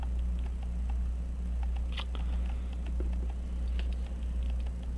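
Light, irregular clicks and scrapes of metal against the brass plates of a verge fusee pocket watch movement as it is handled and worked at, trying to free stubborn pins, with a sharper click about two seconds in and another about four seconds in. A steady low hum runs underneath.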